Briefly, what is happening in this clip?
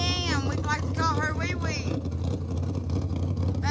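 A Dodge Demon drag car's engine idling loudly and steadily.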